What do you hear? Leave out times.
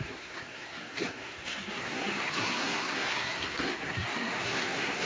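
Sea water washing and splashing among shoreline rocks, a steady wash.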